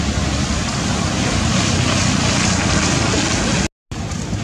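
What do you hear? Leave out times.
Steady outdoor rumble and hiss, mostly wind buffeting the microphone.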